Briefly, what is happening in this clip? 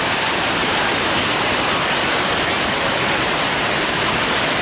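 Shiraito Falls: many thin streams of water spilling down a rock face into a pool, making a steady rush of falling water.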